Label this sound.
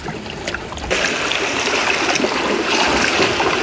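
water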